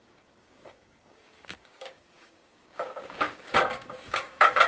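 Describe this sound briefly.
Irregular clicks and knocks from hard objects being handled.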